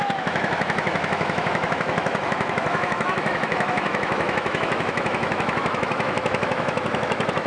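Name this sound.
boat engine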